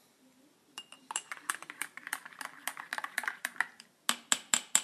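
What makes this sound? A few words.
spoon on glass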